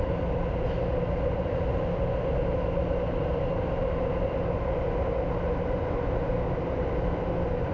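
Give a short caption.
Tokyo Metro Marunouchi Line subway train running through a tunnel, heard from the cab: a steady rumble of wheels on rail.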